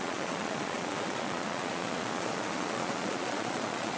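Steady rush of turbulent white water in the river below.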